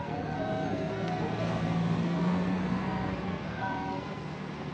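Street traffic: a truck or car engine hums and swells in the middle as vehicles pass, over steady road noise. Short high tones at changing pitches sound over the top.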